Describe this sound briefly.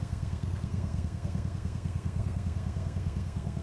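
Motorcycle engine idling close by: a steady low, pulsing rumble.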